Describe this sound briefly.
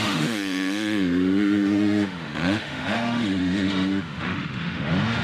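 Four-stroke motocross bike engines revving hard, the engine pitch repeatedly climbing and dropping.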